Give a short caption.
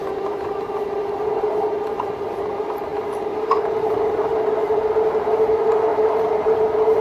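A 2018 RadMini fat-tyre e-bike's geared hub motor whining at one steady pitch while it pulls the bike along at cruising speed.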